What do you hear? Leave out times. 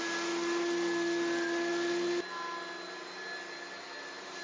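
Oreck XL Pro Plus upright vacuum cleaner running, a steady motor hum.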